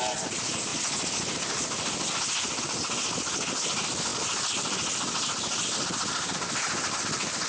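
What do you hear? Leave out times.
Passenger train running at speed, heard from an open carriage window: a steady rush of wheels on rail and wind.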